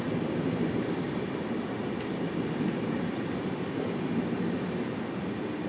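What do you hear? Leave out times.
Express train pulling into a platform behind a WAP-7 electric locomotive.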